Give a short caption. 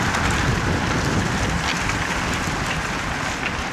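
Heavy rain pouring down, with a low rumble of wind on the microphone.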